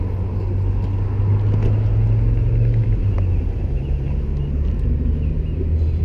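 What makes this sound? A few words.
car engine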